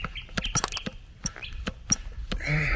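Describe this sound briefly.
Hand lever grease gun being pumped into a riding mower's front spindle grease fitting, giving a cluster of sharp clicks as the lever is worked for about three shots of grease.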